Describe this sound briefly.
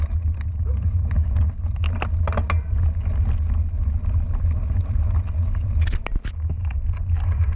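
Mountain bike ridden over a rough dirt forest trail, heard through a bike- or helmet-mounted action camera: a heavy, steady low rumble of wind and vibration on the microphone, with frequent clicks and rattles from the bike jolting over the ground.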